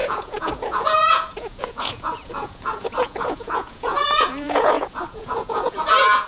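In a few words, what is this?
chicken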